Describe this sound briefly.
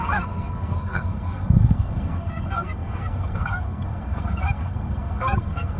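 Canada geese honking in flight, many short calls scattered through, over a low steady rumble.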